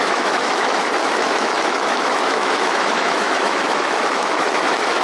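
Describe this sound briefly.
Crowd applauding in a long, steady round of clapping.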